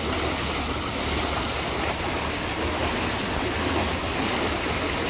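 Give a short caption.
Small shallow stream rushing and bubbling over a riffle, a steady even flow.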